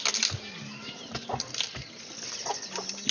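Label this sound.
chicken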